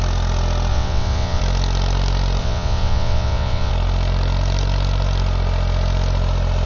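New Holland 3600 tractor's diesel engine running steadily under load while pulling a mounted tine cultivator through tilled soil, holding an even speed without bogging.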